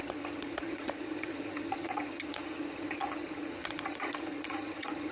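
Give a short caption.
Irregular light clicks and taps as a Maine Coon kitten paws and claws at a plastic scratcher toy and its springy wire wand, a few knocks louder than the rest, over a steady low hum.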